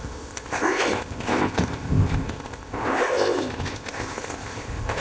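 The long zip of a fabric bivvy carry bag being pulled open in two strokes, the first about a second in and the second around three seconds in, with a click between them and fabric rustling as the bag is handled.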